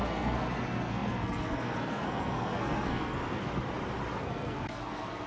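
Steady street traffic noise, a low rumble that drops a little in level about five seconds in.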